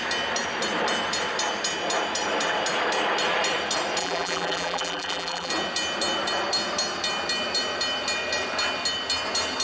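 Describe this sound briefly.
Grade-crossing warning bell ringing in an even, repeating beat.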